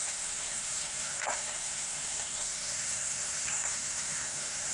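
Cornflour-coated potato strips deep-frying in oil on a low flame: a steady sizzling hiss, with one sharp pop of spitting oil about one and a half seconds in and a few faint crackles later.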